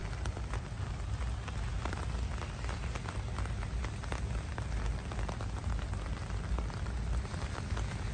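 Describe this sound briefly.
Steady rain falling.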